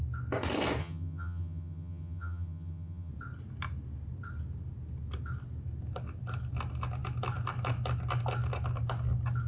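Hands working small plastic wire connectors and wiring inside a syringe pump's open plastic housing. A brief loud scrape comes about half a second in, then a quick run of small plastic clicks and rattles in the last few seconds. Faint regular ticks sound about once a second over a steady low hum.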